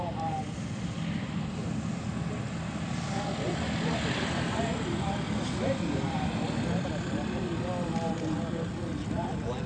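North American T-28 Trojan's radial engine and propeller running steadily as the aircraft rolls along the runway, with people talking over it.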